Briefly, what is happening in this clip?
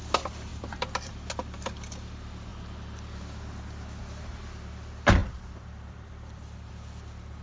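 A 2023 Chevrolet Corvette C8's V8 idling steadily.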